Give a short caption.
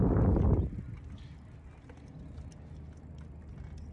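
Recumbent trike rolling along a paved path, with the clicking and rattling of its freewheel, chain and fittings.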